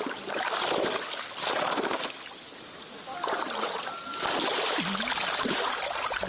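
Water splashing and sloshing as a large hand net is swept and scooped through shallow, muddy pond water, with a quieter stretch about two and a half seconds in.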